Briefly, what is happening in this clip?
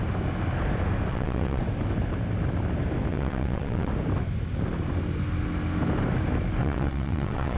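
Big Boy SuperLight 200cc motorcycle engine running at road speed under heavy wind buffeting on the camera microphone.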